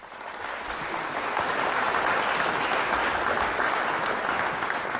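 Audience applauding, building up over the first second or two, then holding steady and easing off near the end.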